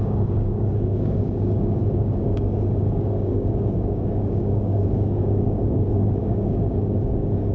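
Steady low drone of engine and tyre noise inside a car cruising at about 90 km/h on a motorway, with one brief click about two and a half seconds in.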